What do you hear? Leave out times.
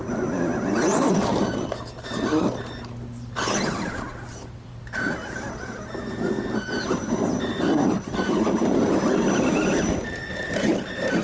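Electric motor of a Traxxas E-Revo radio-controlled truck whining, its pitch rising and falling as the throttle is worked, over a rough running noise.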